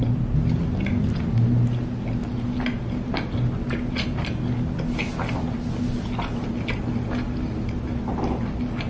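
A person chewing a tortilla wrap with soft, irregular wet mouth clicks, over a steady low hum.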